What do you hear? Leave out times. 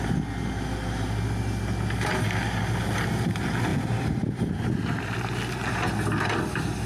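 CAT 312C excavator's diesel engine running steadily under work, with scattered knocks and clatters of rock.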